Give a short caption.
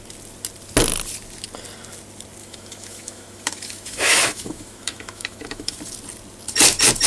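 Metal clinks, rattles and scrapes of screws, washers and a driver bit being worked on the motor mounting plate inside an antenna rotator's cast housing. They come in a few short clusters.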